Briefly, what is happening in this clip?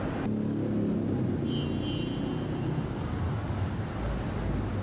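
Steady city street traffic noise.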